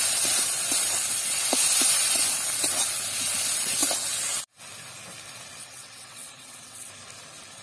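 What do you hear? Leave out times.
Tomatoes, onion and spices frying in hot oil in an iron kadai: a loud steady sizzle, with the metal spatula scraping and tapping the pan.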